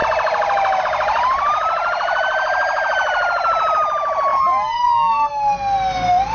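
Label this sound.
fire truck siren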